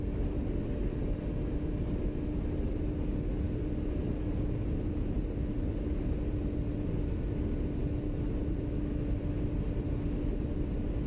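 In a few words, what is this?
motorcycle engine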